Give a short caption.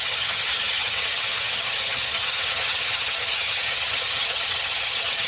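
Country-style pork ribs sizzling steadily as they sear in a hot multi-cooker pot.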